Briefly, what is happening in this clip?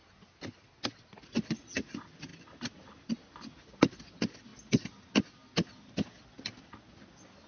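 Small spade blades on bamboo handles stabbing and chopping into dry, hard earth as holes are dug by hand.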